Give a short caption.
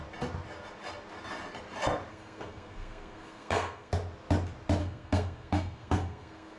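Knocks on a large floor tile as it is tapped down and bedded into thinset mortar.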